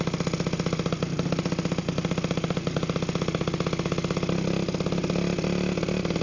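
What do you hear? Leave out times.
Small carburetted motorcycle, its exhaust modified to make it sound like a helicopter, running steadily under way as it is ridden: a loud, rapid pulsing beat that rises and falls slightly with the throttle.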